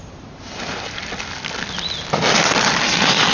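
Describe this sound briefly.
Outdoor woodland ambience fading in from silence.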